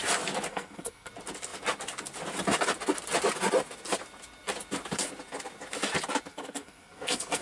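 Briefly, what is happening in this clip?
Cardboard box and plastic packaging being handled.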